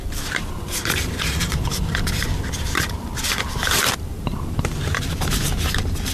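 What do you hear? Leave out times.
A 35 mm film box and its roll being unpacked and handled by hand: paper and cardboard rustling and crinkling, with a string of small sharp clicks.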